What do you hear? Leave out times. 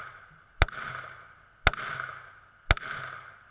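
Semi-automatic pistol shots.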